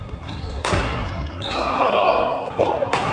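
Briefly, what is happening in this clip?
Badminton doubles rallies in a large hall.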